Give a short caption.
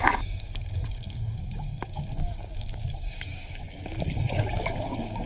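Underwater sound picked up by a diver's camera: muffled water noise and gurgling.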